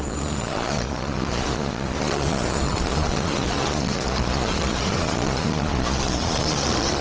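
Inline skate wheels rolling on a concrete sidewalk, with city traffic going by. Near the end a vehicle's engine rises in pitch as it speeds up.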